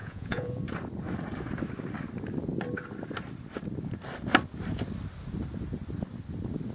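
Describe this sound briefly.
Wind buffeting the microphone.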